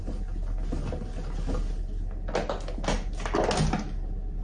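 Soft dough being mixed and kneaded by hand in a bowl, with a few short knocks and rustles clustered between about two and a half and four seconds in.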